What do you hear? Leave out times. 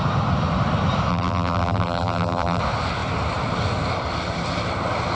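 Four jet engines of a Boeing 747-400 freighter running at high power.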